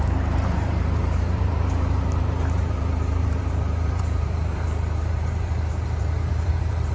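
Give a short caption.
2009 Chevy HHR SS's turbocharged 2.0-litre four-cylinder engine idling steadily.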